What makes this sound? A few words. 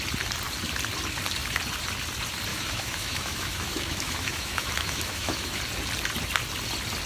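rain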